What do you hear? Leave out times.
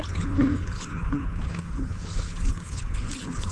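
A thin stream of water trickling from a container into a metal bowl, with small clinks of the bowl.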